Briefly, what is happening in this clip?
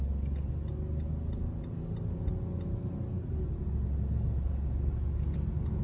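Road noise inside a moving car: a steady low rumble of engine and tyres.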